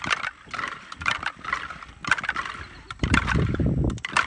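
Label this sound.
footsteps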